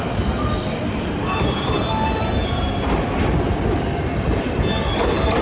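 E491 series 'East i-E' electric inspection train rolling slowly into the platform. Its wheels clack over rail joints in pairs, the loudest pair near the end, with a steady rumble and a thin high wheel squeal underneath.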